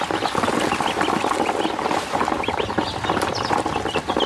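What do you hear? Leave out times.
Ducklings peeping in quick runs of short, high cheeps.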